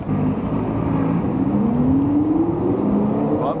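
A car engine accelerating along the street, its pitch rising steadily over about two and a half seconds, over a background of traffic noise.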